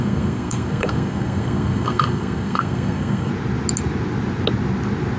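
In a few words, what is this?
computer mouse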